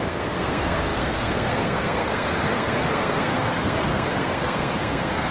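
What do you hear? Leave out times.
Whitewater rushing through a dam spillway and churning down the river below it: a loud, steady rush of water that holds without a break.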